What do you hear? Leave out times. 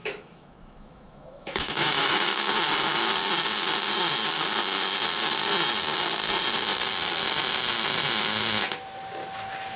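Electric arc welding on steel.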